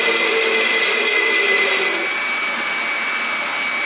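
Steady hum of a woodshop power tool motor running with nothing being cut. About two seconds in the hum changes and turns slightly quieter and duller.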